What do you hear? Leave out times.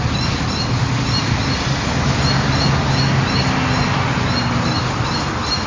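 Outdoor ambience.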